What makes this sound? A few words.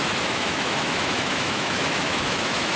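river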